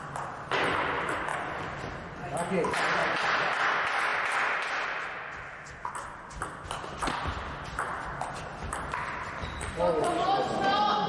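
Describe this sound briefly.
Table tennis ball clicking off the bats and table in quick rallies, with short breaks between points.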